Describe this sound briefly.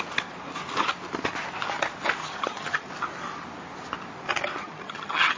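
A small cardboard box being opened and handled by hand: irregular scrapes, rustles and clicks of cardboard.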